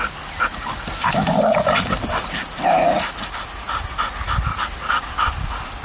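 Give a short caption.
Dogs at rough play, a young Airedale terrier and a large brown dog, panting, with several louder bursts of play noise.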